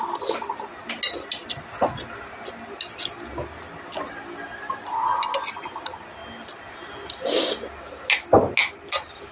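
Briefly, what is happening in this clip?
Close-up eating sounds: a metal spoon clinking against a bowl and mouth clicks from chewing. They come as many short, sharp clicks at no regular rhythm.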